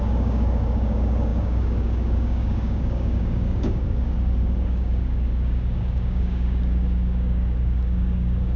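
Diesel semi-truck engine idling: a steady, even low hum, with one short click about three and a half seconds in.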